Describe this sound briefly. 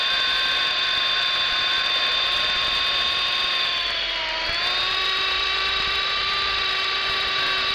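Electric motors and rotor of an MJX F45 remote-control helicopter in flight, heard close up as a steady whine. The pitch dips and shifts several times as the throttle is changed.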